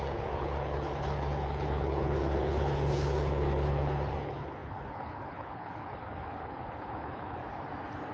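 A low, steady engine hum over a broad rushing noise; the hum drops away about four and a half seconds in.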